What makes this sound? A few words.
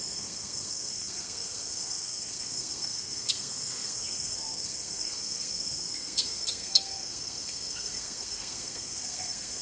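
insects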